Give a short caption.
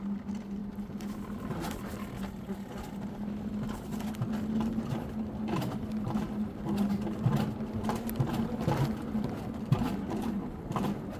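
Alpine coaster sled running down its tubular steel rails without braking: a steady drone from the wheels, with frequent clicks and rattles as the sled rolls over the track.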